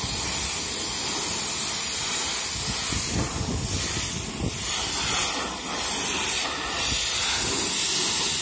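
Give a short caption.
High-pressure car wash sprayer running: a steady hissing jet with a low rumble underneath and a few brief louder spurts.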